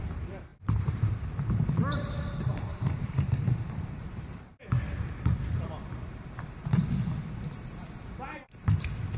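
Basketballs bouncing on the court in a large empty arena, with distant voices of players. The sound drops out briefly three times.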